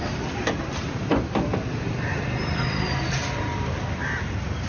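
Two sharp knocks about a second in, a fraction of a second apart, as the stuck bonnet of an old Tata Safari is tugged and worked at; the bonnet latch is jammed from the car standing unused for a long time. A steady low hum runs underneath.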